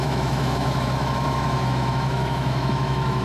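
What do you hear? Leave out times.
Farm tractor engine running under load while working a field, its note rising and falling.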